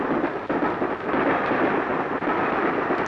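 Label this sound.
train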